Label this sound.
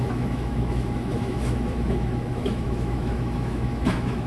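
spoon stirring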